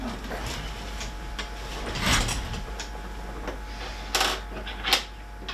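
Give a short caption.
Hands handling 3D printer parts during assembly.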